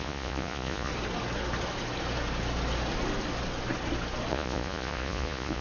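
Steady rush of running water, with a low steady hum underneath.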